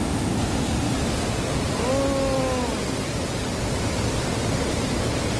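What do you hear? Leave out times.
Floodwater discharging through the open gates of a dam spillway, a steady rush of churning, very swift water. The river is in flood, the gates opened to pass the high flow.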